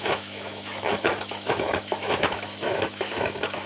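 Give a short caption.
Knife blade scraping heat-softened glue from around a 15-inch bass speaker's voice coil in quick, irregular strokes, over the steady hum of an 850-watt hot-air blower (heat gun) softening the glue.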